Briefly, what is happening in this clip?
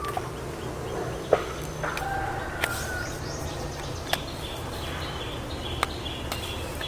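Bird calls, with scattered sharp clicks and knocks.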